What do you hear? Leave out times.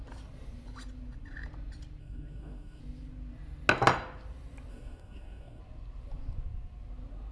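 Aluminium parts of a Turin DF83 flat-burr coffee grinder being handled as its adjustment collar is taken off and the top burr carrier lifted away: light metal clicks and rubbing.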